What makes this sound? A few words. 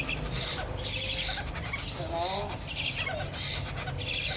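bird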